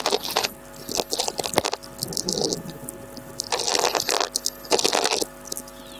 Nemeiksciai, Lithuania, VLF emission with whistlers
listening to atmospheric radio with VLF receiver. distant lightnings - tweakers with occasional whistlers
Utenos apskritis, Lietuva, 6 June 2020